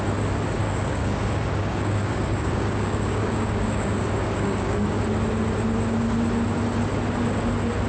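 A steady high-pitched drone over an even hiss and a low hum, with faint sustained low tones joining about two and a half seconds in.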